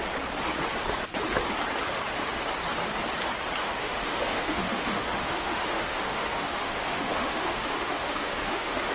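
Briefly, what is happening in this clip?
Galatea Creek, a mountain stream, rushing and cascading over boulders in a steady wash of water noise.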